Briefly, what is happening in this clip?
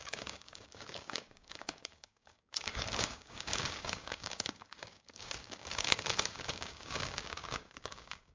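Plastic crisp bag of Lorenz Crunchips crinkling and rustling as it is handled.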